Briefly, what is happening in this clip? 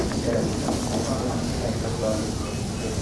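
HO-scale slot cars racing round a multi-lane track: a steady high hiss of their small electric motors and tyres, with people talking in the background.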